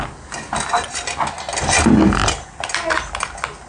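Light metallic clicks, scrapes and clatter from a small metal mini USB desk fan being handled and worked at to force it open, with a duller knock about two seconds in.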